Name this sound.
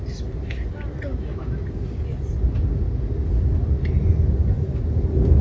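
train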